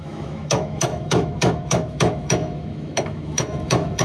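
Hammer blows on steel at the pinion flange of a Hino truck's rear differential: sharp, ringing metal strikes about three a second, seven in a row, a short pause, then four more.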